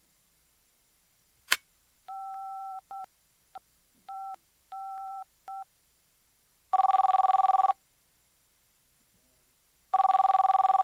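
A click, then a handheld phone's keypad beeping as a number is dialled: several two-tone touch-tone presses of uneven length. Then the call rings twice, each ring a buzzing tone about a second long, some three seconds apart.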